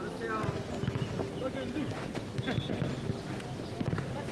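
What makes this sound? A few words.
ball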